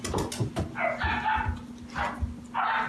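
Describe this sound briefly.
A young puppy giving short yips and whines in repeated bursts, mixed with sharp taps and clicks.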